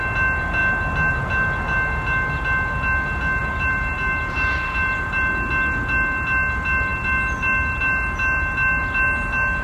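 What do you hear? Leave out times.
Railroad grade-crossing warning bell ringing continuously.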